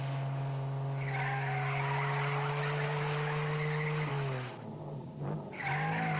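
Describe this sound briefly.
A car engine running under load.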